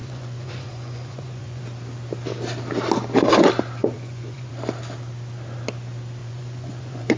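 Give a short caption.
Small metal parts and a screwdriver clicking and scraping against a Winchester 1892 double set trigger assembly as its screw is lined up against spring pressure: scattered light clicks.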